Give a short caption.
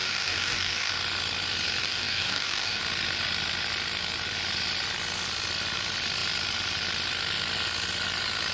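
Olistar Tuono pneumatic olive harvester, rated at 1,600 strokes a minute, running steadily with a rapid mechanical clatter as its combs beat through the olive branches.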